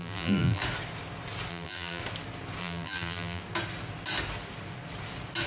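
Whole freshwater prawns sizzling in a stainless steel frying pan as they are stir-fried with wooden chopsticks. Five sharp clicks of the chopsticks against the pan and prawns come about once a second over the steady sizzle.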